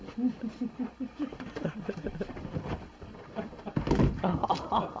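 Mastiff dogs playing: a quick run of short low vocal sounds, then a heavy thump about four seconds in followed by a cluster of sharp clicks and knocks.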